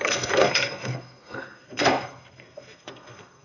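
Plastic rubbing and knocking as a refrigerator's thermostat control housing is handled. There is a louder scrape about one and a half seconds in, and it grows quieter toward the end.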